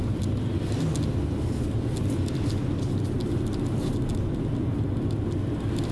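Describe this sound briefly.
Inside a moving minibus: the engine drones low and steady under the rumble of the tyres on the road, with a few faint clicks and rattles now and then.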